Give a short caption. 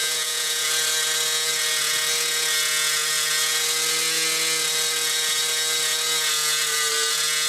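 Small glow-fuel nitro engine of an RC model airplane running flat out on a break-in test, a loud, steady buzz whose pitch wavers slightly.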